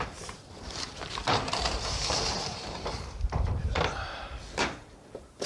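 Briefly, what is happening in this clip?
Scattered knocks, clunks and scrapes as a length of rain gutter is handled and a ladder is climbed.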